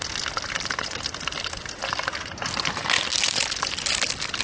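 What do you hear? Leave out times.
Whole quail frying in hot oil in a metal pan: a dense patter of crackles and pops.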